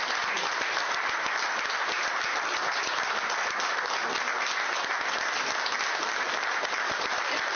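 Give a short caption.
Steady applause from a room full of people clapping, dense and even throughout.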